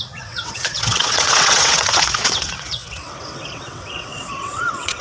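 Birds chirping in short, repeated high calls, with a louder stretch of rustling noise from about one to three seconds in, and a single rising-then-falling whistled note near the end.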